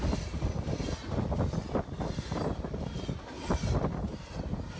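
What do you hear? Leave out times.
BNSF double-stack intermodal well cars passing close by at speed: a loud, steady rush of steel wheels on rail with a rapid clickety-clack of wheels striking rail joints.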